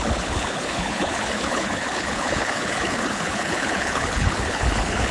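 Small mountain creek rushing and splashing over rocks, a steady even rush of water, with a few low bumps underneath.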